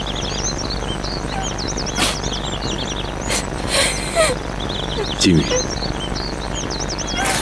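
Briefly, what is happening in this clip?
Birds chirping in repeated short, quick trills over a steady background hiss.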